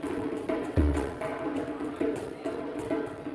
Helios Theatre, Hamm, Germany - Yemi Ojo warm-up jam...
… we are with a group of young people in the beautiful attic Café above Helios Theatre… a workshop organized by FUgE with Marcos da Costa Melo leading it… it’s break time… Yemi Ojo, supported by his son Leon get a jamming session going on the drums…